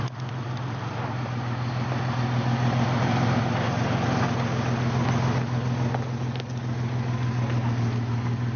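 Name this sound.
car engine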